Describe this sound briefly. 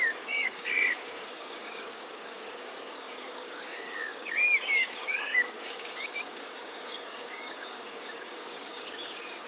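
A steady, high, pulsing insect trill.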